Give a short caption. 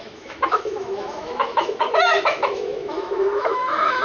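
A squirrel chattering in alarm.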